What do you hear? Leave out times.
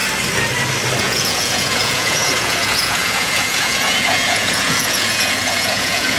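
Battery-powered Plarail toy trains running on plastic track: a steady motor and gear whir with the wheels rattling along the track.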